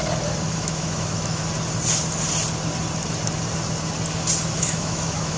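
Blue Bird Vision school bus idling while stopped with its stop arm out, a steady low engine hum.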